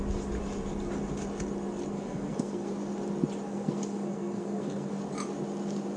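Kitchen knife slicing lengthwise through a ladyfish along its back on a plastic cutting board: faint, scattered scratchy clicks over a steady low room hum.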